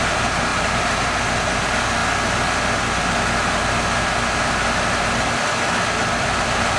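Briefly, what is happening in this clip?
Residential R-410A air conditioning condensing unit running steadily.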